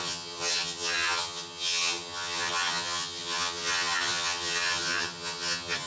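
Steel spoon scraping and stirring a thick masala in an aluminium pressure cooker, with quick strokes about two a second.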